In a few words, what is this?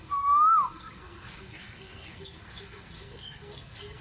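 koel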